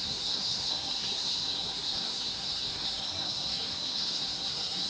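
Steady, shrill insect chorus with a slight pulsing in it.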